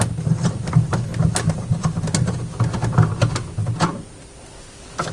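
Crosshead screwdriver undoing a screw in a fridge's plastic thermostat housing: faint scratching and light clicks as the bit turns in the screw. The sound stops about four seconds in, and a couple of clicks follow near the end.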